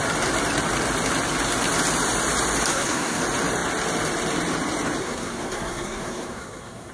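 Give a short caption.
HO scale model trains running along the track: the locomotives' motors and wheels make a steady running noise.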